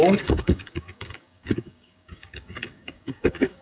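Typing on a computer keyboard: a string of short, irregular key clicks.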